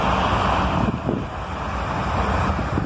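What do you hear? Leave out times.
Road traffic noise with wind rumbling on the microphone.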